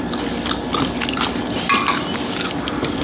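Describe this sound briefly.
Close-miked chewing of french fries and a burger: irregular small wet mouth clicks and soft crunches over a faint steady hum.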